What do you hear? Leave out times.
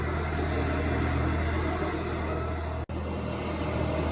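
Steady jet engine noise from an Airbus A330 airliner flying overhead on approach, a dense rushing sound over a low hum.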